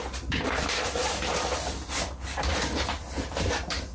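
Crinkling and scuffing of a sheet of metallic heat-transfer vinyl being peeled off and handled on a flexible plastic cutting mat, with several soft taps, the sharpest about a second in.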